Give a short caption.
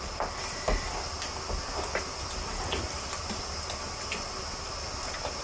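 Thick tomato curry sauce heating in a pan as it comes to the boil: faint, irregular bubbling pops.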